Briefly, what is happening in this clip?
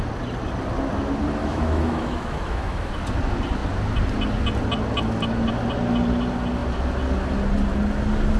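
Town street ambience.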